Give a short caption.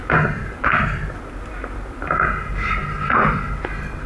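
A few light knocks and taps from a metal springform cake pan being handled as bread dough is pressed into it by hand.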